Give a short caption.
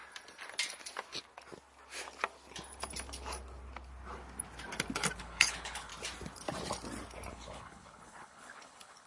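Dog sounds among scattered clicks and knocks.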